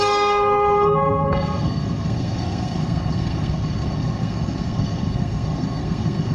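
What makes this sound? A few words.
train horn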